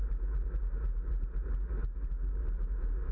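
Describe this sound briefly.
Steady wind buffeting over a handlebar-mounted action camera's microphone on a moving road bike, a loud, deep rumble mixed with road and tyre noise.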